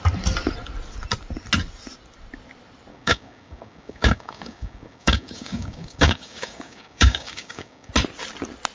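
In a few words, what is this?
pickaxe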